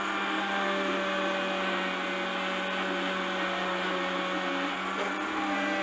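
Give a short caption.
Handheld electric detail sander with a triangular pad starting up.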